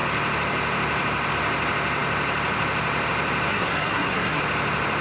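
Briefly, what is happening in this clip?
Heavy engine running steadily with a low hum.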